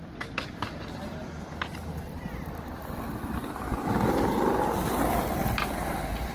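Skateboard wheels rolling on concrete, swelling louder past the middle as a board rolls close, with a few sharp clacks of a board, the loudest about five and a half seconds in.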